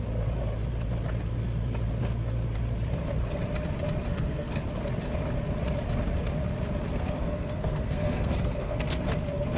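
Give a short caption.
Hitachi 14-tonne excavator working, its diesel engine running steadily under load.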